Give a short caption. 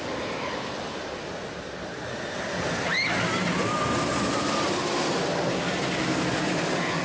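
A roller coaster train running along its track.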